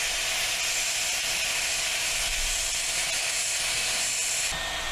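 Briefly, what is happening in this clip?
Steady airflow hiss from a hot-air rework station blowing on a MacBook logic board.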